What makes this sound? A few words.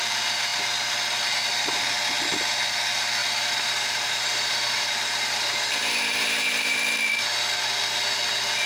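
milling machine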